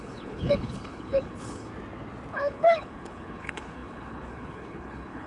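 A toddler's short, high-pitched vocal sounds: a few brief wordless exclamations, with a louder squeal about two and a half seconds in, over a steady outdoor background hiss.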